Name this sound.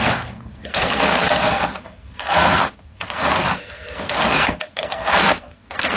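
hairbrush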